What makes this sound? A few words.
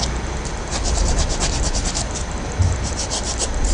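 nail file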